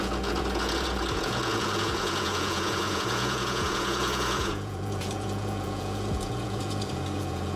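Pillar drill motor running as the bit cuts through 3 mm aluminium plate, a steady hum under a hissing cutting noise that eases off a little after four and a half seconds.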